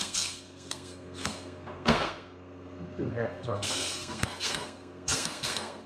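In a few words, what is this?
pneumatic valve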